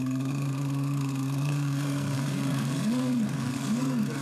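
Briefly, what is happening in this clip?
Engines of several RC racing boats running on the water.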